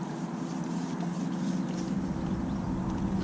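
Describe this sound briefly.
A steady low engine drone.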